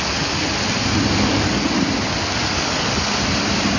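Steady outdoor background noise: an even hiss with a soft low hum underneath, and no distinct events.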